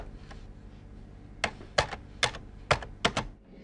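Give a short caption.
Typing on a computer keyboard.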